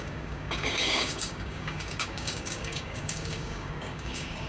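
Dishes and cutlery clinking and scraping while people eat, with a louder scrape about a second in and scattered sharp clicks.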